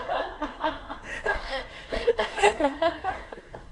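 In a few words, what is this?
laughter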